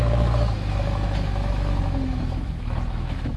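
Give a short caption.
Diesel engine of a JCB 3DX backhoe loader running steadily as the machine works loose soil with its front bucket.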